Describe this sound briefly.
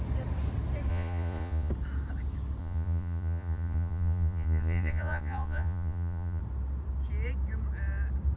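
Steady low rumble of road and engine noise inside a car's cabin at highway speed.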